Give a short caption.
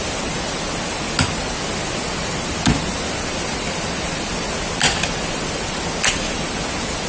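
Long-handled digging tools striking packed sand and gravel in a cut bank: about seven sharp knocks at irregular intervals.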